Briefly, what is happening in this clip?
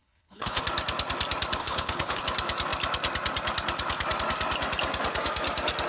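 Single-cylinder 'Peter' diesel engine running a belt-driven tube-well water pump.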